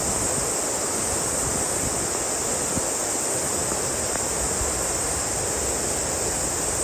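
Steady outdoor ambience: an even hiss with no distinct events, broken only by two faint ticks about two and a half and four and a half seconds in.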